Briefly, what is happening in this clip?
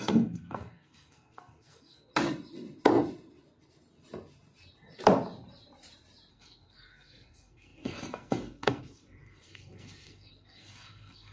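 Cleaver chopping goat meat and bone on a chopping block.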